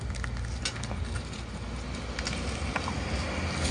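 Green skin being peeled by hand off a luffa gourd: faint scattered crackles and small tearing clicks over a steady low outdoor rumble.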